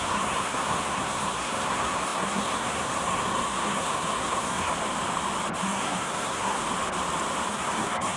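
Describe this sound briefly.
Heavy flow of water pouring out of a drain's exit pipe and cascading down a stream channel as a steady whitewater rush, swollen by high water after heavy rain.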